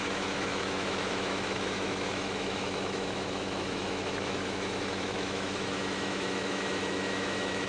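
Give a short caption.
Helicopter engine and rotor noise heard from inside the cabin: a steady drone with a thin high whine over it.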